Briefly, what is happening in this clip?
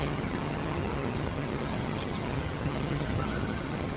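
Steady outdoor urban background noise, a low traffic-like rumble.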